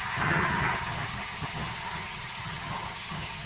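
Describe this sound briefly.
Heavy rain pouring down steadily.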